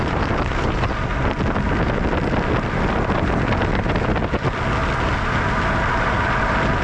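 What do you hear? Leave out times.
Steady heavy wind rush on the microphone of a camera mounted on a road bike racing at about 26 to 29 mph.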